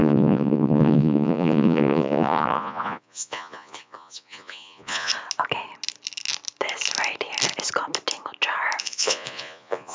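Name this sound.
ball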